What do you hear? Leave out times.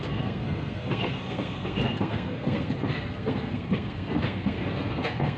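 Passenger train running, its wheels clattering over rail joints and points.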